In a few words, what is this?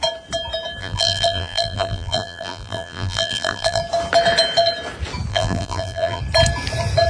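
livestock bell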